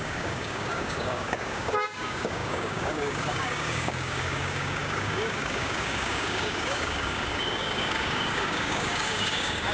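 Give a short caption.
Busy street traffic with vehicle horns tooting and people talking over the steady noise of engines.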